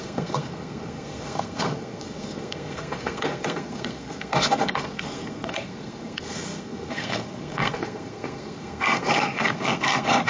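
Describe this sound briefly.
Hand hacksaw cutting through a white PVC plastic pipe clamped in a vise.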